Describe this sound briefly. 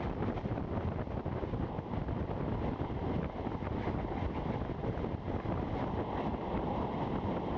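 Steady rush of wind buffeting the microphone from the window of a moving passenger train.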